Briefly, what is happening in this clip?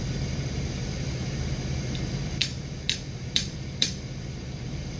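Bucket truck engine running steadily with a constant low hum.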